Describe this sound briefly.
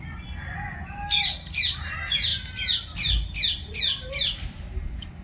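A bird chirping.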